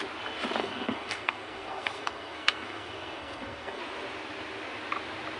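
Scattered light clicks and taps of parts and a screwdriver being handled as a pressure washer's pump head is fitted back onto its motor, the sharpest click a little over two and a half seconds in.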